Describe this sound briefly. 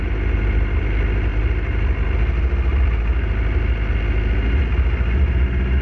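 Motorcycle engine running steadily at low revs while riding slowly.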